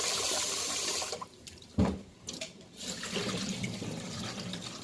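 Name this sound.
kitchen tap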